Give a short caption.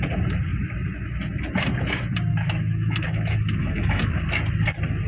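Truck engine running steadily, with frequent short knocks and rattles over it.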